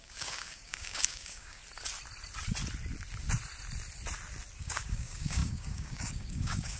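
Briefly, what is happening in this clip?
Footsteps walking on dry dirt, irregular steps heard as short scuffs.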